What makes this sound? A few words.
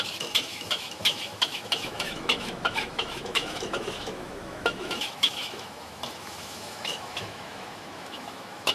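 wok spatula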